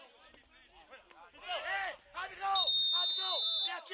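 Men's voices calling out on the pitch, then one long referee's whistle blast lasting about a second, near the end, stopping play for a foul.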